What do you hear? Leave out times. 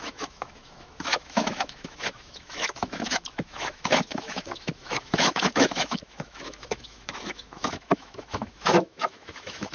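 Bricks and mortar being worked by hand on top of a brick wall.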